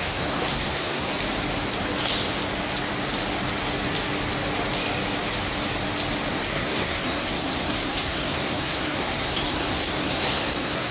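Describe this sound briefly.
Steady rain falling on a wet paved road and curb, a constant hiss with scattered sharper ticks of single drops.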